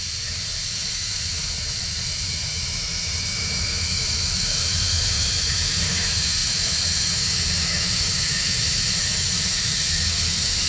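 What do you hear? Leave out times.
Zipline trolley pulleys running along the steel cable with a high, steady whine, over a rush of wind buffeting the camera's microphone.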